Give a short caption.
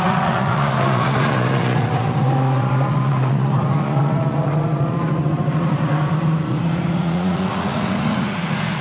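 Nissan S15 Silvia's tuned four-cylinder engine being driven hard on track, its revs rising and falling again and again over a steady low drone.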